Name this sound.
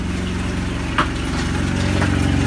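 vehicle engine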